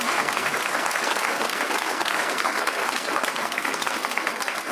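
Audience applauding, a dense, steady patter of many hands clapping that eases slightly toward the end.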